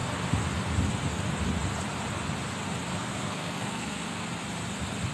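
Road traffic noise from cars passing on a multi-lane road, a steady rush with a low rumble that swells a little about a second or two in.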